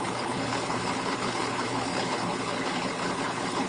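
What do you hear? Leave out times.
Drill press motor running steadily while a 5/64-inch twist bit drills a small hole down through a corroded steel muzzleloader lock part.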